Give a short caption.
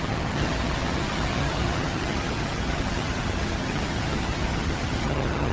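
Glacial meltwater torrent rushing and falling through a narrow rock gorge: a loud, steady water noise whose level jumps up and down abruptly a few times.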